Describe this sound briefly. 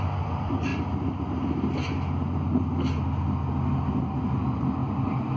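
Colas Rail Class 70 diesel locomotive hauling a long train of empty bitumen tank wagons slowly away.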